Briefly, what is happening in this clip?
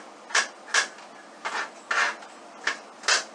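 Knife chopping on a cutting board.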